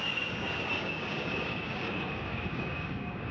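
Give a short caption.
A-10 Warthog's twin TF34 turbofan engines at takeoff power as it climbs away: a steady jet rumble with a high whine that slowly falls in pitch.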